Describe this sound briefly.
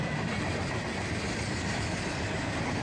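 Freight cars of a mixed train (covered hoppers, open hoppers, tank cars) rolling past: a loud, steady rumble and clatter of steel wheels on the rails.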